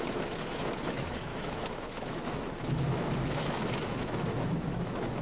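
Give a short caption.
Heavy rain pelting a vehicle's windshield and body, heard from inside as a dense, steady patter of drops.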